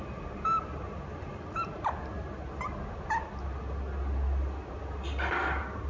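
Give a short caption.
Maltese × Chihuahua mix puppy giving a series of short, high squeaky whimpers, one of them a quick falling yip.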